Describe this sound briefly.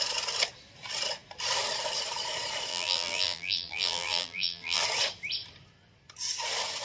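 Toy RC rock crawler's small electric drive motor and gears whirring as it drives over loose dried corn kernels, with the kernels rattling and shifting under its tyres. It comes in bursts of throttle with short pauses between them.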